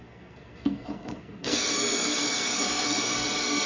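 A power drill starts about one and a half seconds in and runs steadily, driving a cutter in reverse to sink a shallow recess. A short knock comes just before it starts.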